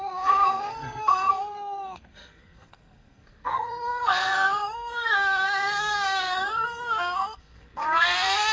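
Domestic cat yowling in long drawn-out calls: one of about two and a half seconds, a second of nearly four seconds starting about three and a half seconds in, and a third beginning near the end, each wavering slightly in pitch.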